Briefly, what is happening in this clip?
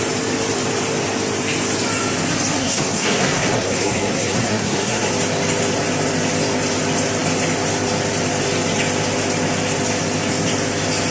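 Aquarium pumps humming steadily under a constant wash of circulating water in saltwater fish tanks.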